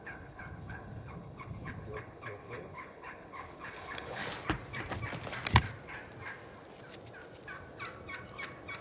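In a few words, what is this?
wild turkey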